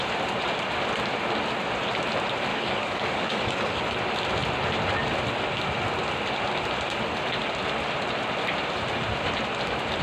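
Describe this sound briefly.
Heavy rain falling steadily, with occasional sharper ticks of single drops striking nearby.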